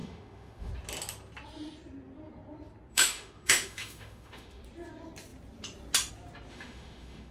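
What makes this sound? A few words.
torque wrench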